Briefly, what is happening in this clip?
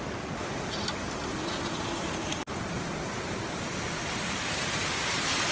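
Water rushing steadily through the opening in a needle dam where needles have been pulled, a continuous wash of falling water.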